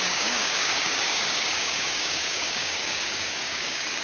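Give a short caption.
Waterfall.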